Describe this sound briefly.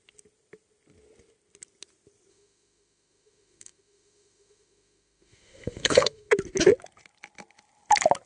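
Underwater sound through the camera: churning water and bubbles as the camera goes under.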